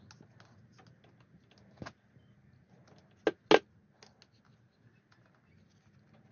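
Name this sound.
plastic hose fitting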